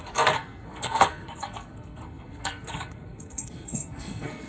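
Metallic clicks and clinks from a door-lock body with a key cylinder and hook latch being handled, with key and metal parts knocking together. Two sharp, loud clicks come about half a second and a second and a quarter in, followed by a few lighter clinks.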